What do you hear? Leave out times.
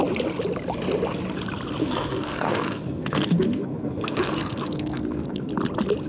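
Splashing and dripping water with scattered small knocks as a fishing magnet on a rope is hauled in through muddy shallows and lifted out of the water.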